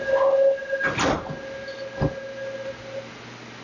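Electric commuter train's sliding passenger doors closing behind a steady door-closing warning tone. The door panels meet with a loud knock about a second in, a lighter knock follows a second later, and the tone stops about three seconds in.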